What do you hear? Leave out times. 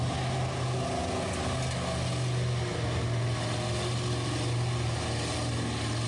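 Pickup truck engine running hard at high, fairly steady revs as the truck ploughs through a mud bog pit.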